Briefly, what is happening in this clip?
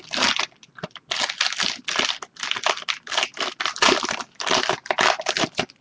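Trading card pack wrappers being torn open and crinkled by hand, with the cards handled.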